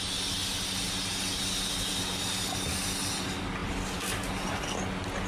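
Air hissing from a bicycle tyre valve while the hose of a folding bike's built-in seatpost pump is pushed onto it, over a steady low hum. The hiss stops about three and a half seconds in, followed by a few light clicks and a short squeak near the end.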